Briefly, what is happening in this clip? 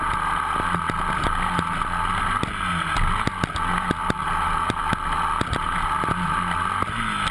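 Dirt bike engine running at trail speed, its revs rising and falling with the throttle, with many short knocks and rattles from the bike bouncing over the rough track.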